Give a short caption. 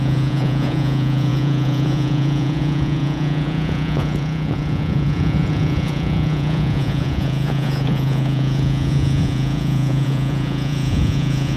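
Motocross bike engine running steadily while riding a gravel forest road, heard from on the bike.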